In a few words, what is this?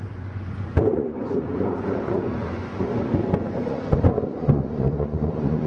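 thunder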